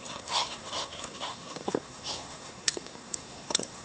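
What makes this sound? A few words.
footsteps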